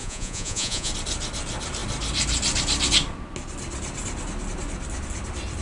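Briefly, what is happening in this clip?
Colour pencil rubbing on paper in quick, fine back-and-forth strokes as a drawing is coloured in, faint, stopping briefly now and then.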